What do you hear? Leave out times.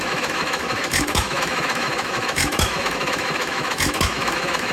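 1923 Fairbanks Morse 1½ hp hit-and-miss engine running with no load.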